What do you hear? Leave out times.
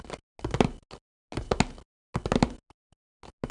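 A series of short thunks and taps as a cardboard product box is set down and handled on a cutting mat.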